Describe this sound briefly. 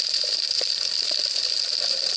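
Steady underwater crackling hiss of the sea, picked up by an action camera in its waterproof housing.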